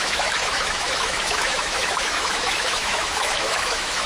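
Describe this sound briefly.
Stream water flowing and trickling steadily.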